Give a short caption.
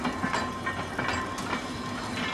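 Manx Electric Railway open crossbench tramcar rolling slowly on steel rails, its wheels clicking and clattering over rail joints and pointwork with a low rumble.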